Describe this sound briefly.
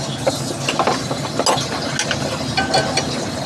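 Diesel injector nozzle from a Komatsu 3D84 engine popping on a hand-lever injector tester.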